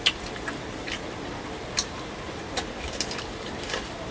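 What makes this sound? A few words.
eating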